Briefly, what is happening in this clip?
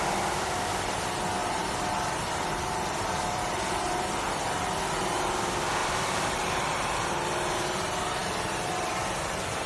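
Double-station automatic metal polishing machine running: a steady whirring hum from its motors, with a steady whine in it.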